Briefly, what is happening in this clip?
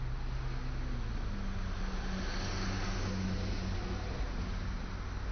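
BMW 4 Series convertible's folding hardtop retracting, its hydraulic pump and roof mechanism humming steadily.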